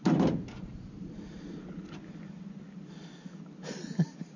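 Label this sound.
boat hull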